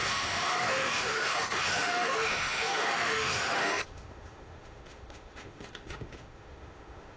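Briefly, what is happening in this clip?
Power drill spinning a hole saw through the thin wooden wall of the telescope tube, cutting the focuser opening in several separate runs.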